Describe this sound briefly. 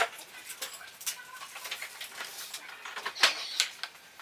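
Rolls of black hook-and-loop tape handled on a plywood workbench: scattered scratchy rustles, clicks and short rasps.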